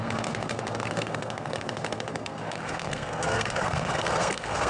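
Rapid bursts of machine-gun fire with a CV90 infantry fighting vehicle's diesel engine running under them as it drives over rough ground.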